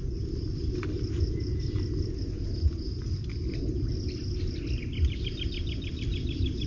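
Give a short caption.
Insects chirping steadily in the vegetation.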